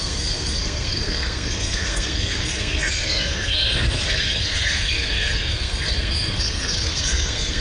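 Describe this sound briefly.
Rural soundscape: many birds chirping busily over a steady, high insect drone like crickets, with a low rumble underneath.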